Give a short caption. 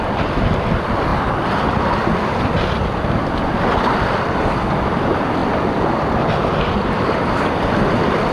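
Whitewater rapids rushing and splashing around a kayak, heard close up from the boat.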